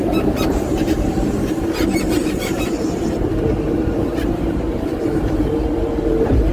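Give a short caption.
Front-end loader's diesel engine running steadily, heard from inside the cab.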